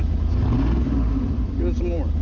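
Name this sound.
car engine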